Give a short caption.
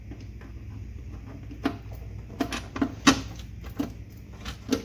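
Small metal clicks and taps of needle-nose pliers working a nut and bolt on a contactor terminal inside a steel electrical box, over a steady low hum.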